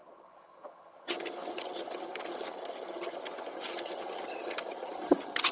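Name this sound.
handling noise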